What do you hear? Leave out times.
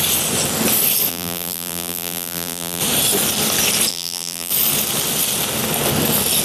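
Roe deer loin sizzling on a very hot steel plancha as it is quickly seared for browning, with a few light clinks of metal tongs turning it.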